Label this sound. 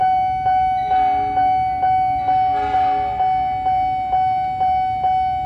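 crossing bell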